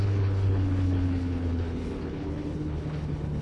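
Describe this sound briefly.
Toyota MR2's four-cylinder racing engine running hard at high revs.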